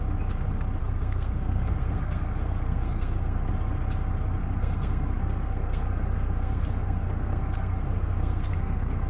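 Freightliner truck's diesel engine idling, heard from inside the cab, with a thin steady high tone over it and irregular small clicks and knocks.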